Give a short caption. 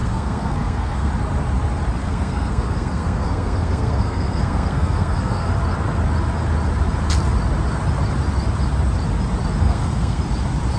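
Steady low rumble of outdoor background noise, with a faint, high, rapidly repeating chirp running through it.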